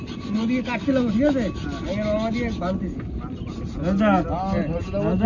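Repeated hand rubbing or scraping, a rapid rough stroking that keeps on through the whole stretch, with men's voices talking quietly underneath.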